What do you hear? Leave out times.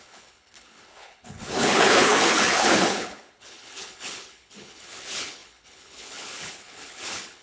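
Unboxing handling noises from a plastic-wrapped electric scooter and its cardboard shipping box.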